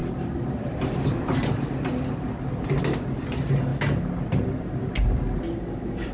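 Metal baking trays sliding onto the wire racks of a countertop convection oven and the oven door being handled, giving several sharp clacks and knocks of metal on metal, the loudest a little past the middle. Underneath runs a steady hum from the oven's fan.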